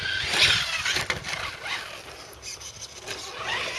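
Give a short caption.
Electric 1/8-scale Losi 8ight RC car's Tenshock X812L brushless motor and drivetrain whining up and down in pitch as it accelerates and slows over rough ground.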